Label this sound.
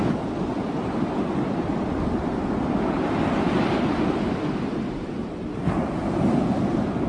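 wind and waves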